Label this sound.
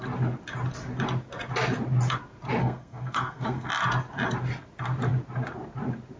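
parrot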